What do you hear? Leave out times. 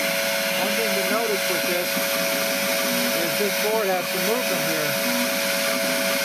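An LPKF 93s PCB milling machine milling the bottom copper layer of a double-sided circuit board: its spindle runs with a steady whine over the rush of the dust-suction fan. The level stays constant throughout.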